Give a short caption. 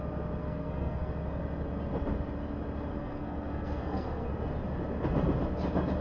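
KiHa 100 series diesel railcar running between stations: a steady diesel engine drone over wheel and rail noise, with a whine that comes and goes.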